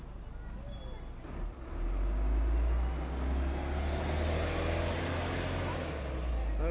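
Articulated city bus pulling away from the stop: its engine rumble swells about one and a half seconds in and climbs in pitch as it accelerates, with a rush of road and engine noise at its peak.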